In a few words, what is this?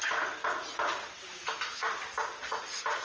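knocking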